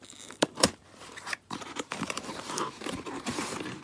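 Cardboard box being opened by hand: a few sharp clicks and knocks as the tuck-in lid is worked free, then a couple of seconds of rustling and scraping cardboard.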